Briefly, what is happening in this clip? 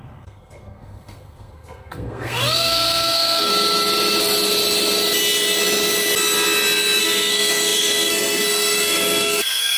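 Power saws running in a wood shop.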